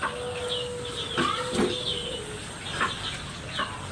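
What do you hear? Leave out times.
Female puter dove (Barbary dove) cooing.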